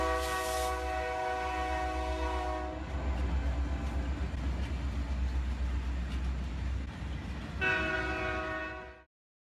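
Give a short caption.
Indiana Rail Road EMD SD90 freight locomotive sounding its multi-chime air horn in four blasts, the third the longest.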